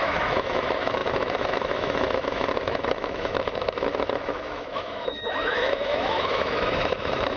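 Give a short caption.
Electric Traxxas E-Maxx RC monster truck heard from a camera mounted on it: the motors and drivetrain whine, rising and falling in pitch with the throttle, over a constant rattle from the chassis.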